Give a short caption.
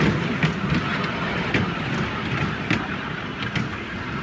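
Small fairground kiddie train ride running on its rail track, a steady rumble with irregular sharp clicks.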